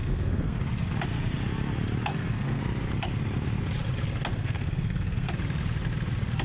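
A motorcycle engine idling steadily, with sharp knocks about once a second from branches of a fallen tree being chopped.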